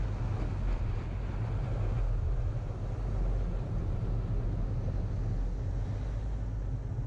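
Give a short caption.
Wind buffeting a hood-mounted GoPro on a moving Honda Civic: a steady, loud low rumble with road and tyre noise beneath.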